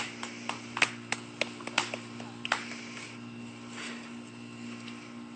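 Scattered handclaps from a small handful of spectators, irregular and thinning out, stopping about halfway through. A steady low hum runs underneath.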